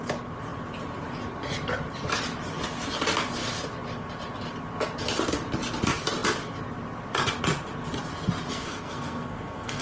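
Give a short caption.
Heavy kraft cardstock handled by hands while being folded into a box: scattered crinkles, rustles and light taps of stiff paper, coming in short irregular bursts.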